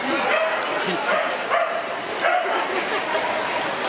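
A dog barking and yipping in short calls several times, over the chatter of a crowd in a large hall.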